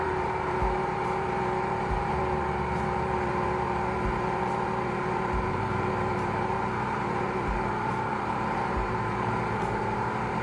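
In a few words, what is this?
drain jetter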